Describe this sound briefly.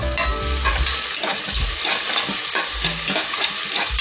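Sliced onion and garlic sizzling in hot oil in an aluminium pot while a metal spoon stirs them, scraping and clicking against the pot, with repeated low thumps.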